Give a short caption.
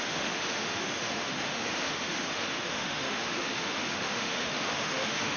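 Muddy floodwater rushing in a fast torrent, with flood waterfalls pouring: a loud, steady, unbroken rush of water.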